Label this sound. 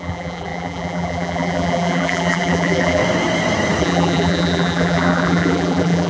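electric train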